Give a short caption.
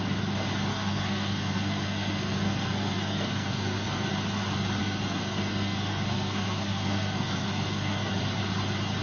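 Hoover Dynamic front-loading washing machine in the wash phase of a Delicate 40 cycle, its motor turning the drum of laundry with a steady low hum over a soft hiss.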